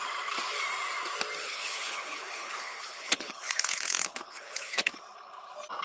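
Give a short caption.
Electric motor and gearbox of a Huina RC dump truck whining as it drives over dirt.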